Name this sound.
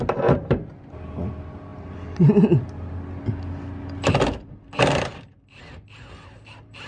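impact wrench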